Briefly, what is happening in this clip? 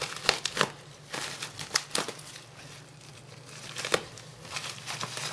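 Bubble wrap and plastic packaging crinkling and crackling irregularly as it is pulled apart and unwrapped by hand, with short louder bursts of crumpling and sharp crackles.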